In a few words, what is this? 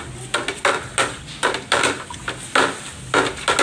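stirring utensil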